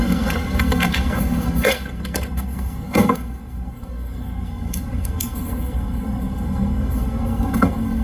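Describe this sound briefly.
Hand screwdriver turning screws into a plastic motorcycle side cover, with scattered light clicks and knocks as the tool and panel are handled.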